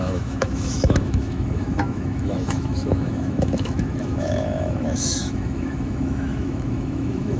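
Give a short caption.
A few sharp clicks and knocks of hand tools and metal parts being handled under a car, over a steady low background hum.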